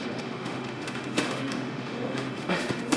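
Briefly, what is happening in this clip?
Claw crane machine being played: a steady machine hum with scattered clicks and knocks from the claw and controls, and background voices in a public room.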